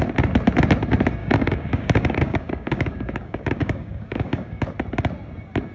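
Aerial fireworks bursting in quick succession: a dense volley of sharp bangs and crackles that thins out to scattered pops over the last few seconds.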